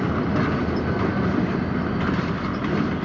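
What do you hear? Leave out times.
Freight train passing close by, with CN and BNSF diesel locomotives and tank cars rolling past. A steady low engine hum runs under the rumble of the wheels, with clicks as the wheels cross rail joints.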